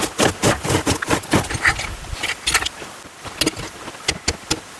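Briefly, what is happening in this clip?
Irregular crunches, knocks and scrapes from a large log being worked by hand in snow with a cant hook: boots crunching in packed snow and the hook biting and scraping on the bark.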